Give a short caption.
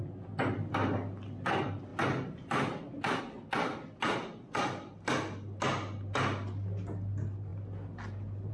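Hammer blows.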